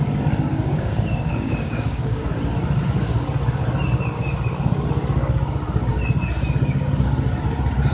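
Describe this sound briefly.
Heavy diesel lorry engines pulling uphill with a steady low drone.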